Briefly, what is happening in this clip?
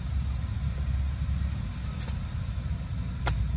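Steady low outdoor rumble, with small camping gear being handled.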